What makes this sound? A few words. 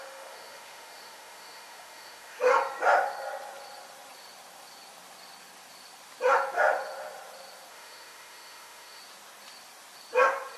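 dog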